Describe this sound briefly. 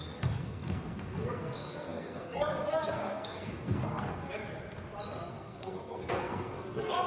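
Basketball game in a large gym: the ball bouncing on the hardwood court and players calling out indistinctly, with a hall echo.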